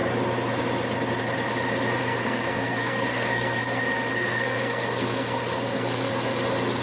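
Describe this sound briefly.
Metal lathe running steadily, its motor and drive giving an even hum with several steady tones. A high-speed steel tool bit is turning a step on an aluminium bar, peeling off curly chips.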